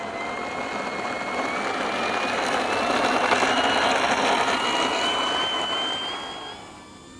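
Electric motor and propeller of an E-flite 1.2 m P-51D Mustang RC warbird at takeoff power: a whine that climbs slowly in pitch as the model accelerates down the runway. It is loudest about three and a half seconds in, then drops away near the end.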